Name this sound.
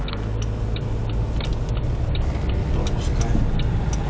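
turn signal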